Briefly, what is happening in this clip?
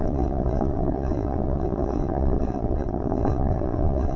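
Wind rushing over the microphone of a moving camera, mixed with the tyre and rattle noise of a gravel bike on a muddy, rutted track, with many small knocks.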